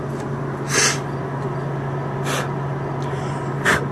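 Three short breathy puffs, the first about a second in being the loudest, over a steady low hum.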